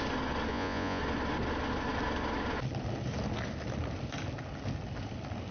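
A car engine idling steadily. About two and a half seconds in it gives way to a quieter noise with a few sharp clicks.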